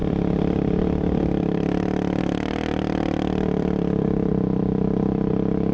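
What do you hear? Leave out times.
Sport quad's engine running steadily under the rider while riding on sand.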